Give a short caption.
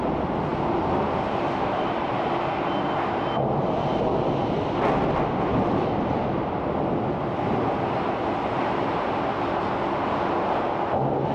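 Car-factory production-line machinery: a steady, dense mechanical din with scattered clanks and clicks.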